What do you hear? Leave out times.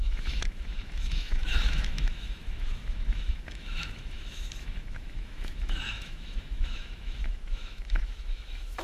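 A bicycle being ridden fast on a forest trail: wind buffeting the microphone.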